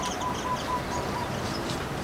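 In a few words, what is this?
ambience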